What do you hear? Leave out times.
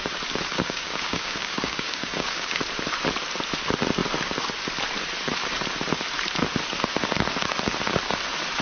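Steady rain falling.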